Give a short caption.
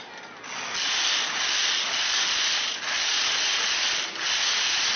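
Many hand-held wooden matracas (ratchet rattles) played together by procession members.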